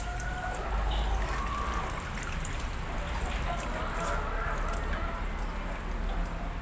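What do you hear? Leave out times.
Water dripping and trickling off a wet gamecock into a bucket of soapy water as the bird is bathed and handled, with small splashes from the hands in the water.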